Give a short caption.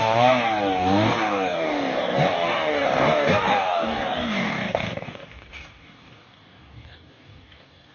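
Stihl MS 382 two-stroke chainsaw ripping a mahogany log lengthwise into boards.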